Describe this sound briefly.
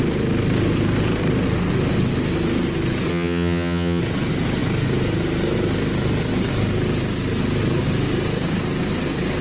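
Airbus H145 helicopter running on the ground with its rotors turning: a high steady turbine whine over the even beat of the rotor blades.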